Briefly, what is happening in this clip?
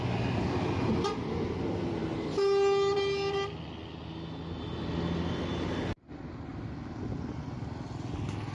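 Roadside traffic on a highway: an intercity coach passes close.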